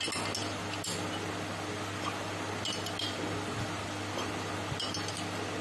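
A small wrench clinking against the nut of a threaded-rod bearing puller as it is turned in short strokes to draw out the small camshaft bearing of a Yamaha FZ150i cylinder head. The sharp metal clicks come in small clusters about every two seconds, over a steady low hum.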